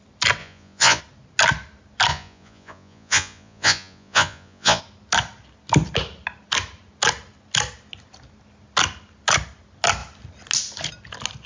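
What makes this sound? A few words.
slime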